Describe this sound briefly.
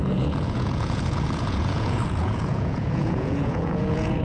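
Drift car engines running at low speed in a slow-moving pack, with a steady low drone and engine pitch rising and falling again and again as throttles are blipped and eased.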